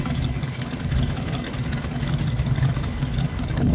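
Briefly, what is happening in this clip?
An engine running steadily at low speed, a low, even hum.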